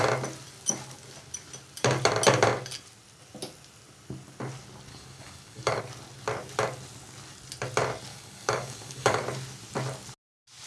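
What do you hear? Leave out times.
Diced onions frying in melted butter in a nonstick pan, sizzling quietly, with repeated scraping strokes as a silicone spatula stirs them around the pan.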